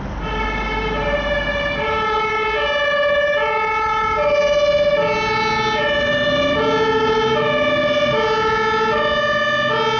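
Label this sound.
fire truck siren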